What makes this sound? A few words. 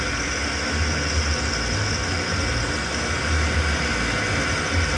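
metal lathe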